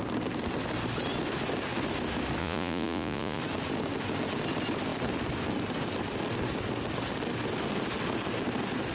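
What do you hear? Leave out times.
A dense fireworks barrage: many shells bursting at once, their booms and crackling overlapping into one continuous rumble.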